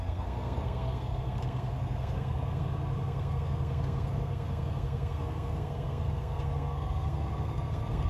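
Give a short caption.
Glider semi truck's diesel engine heard from inside the cab as the truck pulls away and drives onto the highway. The engine note breaks and changes pitch several times as it goes through the gears.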